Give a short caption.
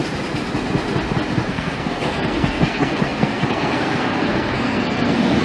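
Steam locomotives under way. First a chime whistle sounds briefly as a chord of several tones.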